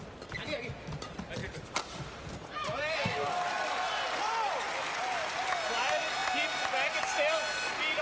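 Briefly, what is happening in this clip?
Crowd noise in a badminton arena, with calls from the stands and a few sharp shuttlecock hits during a men's doubles rally.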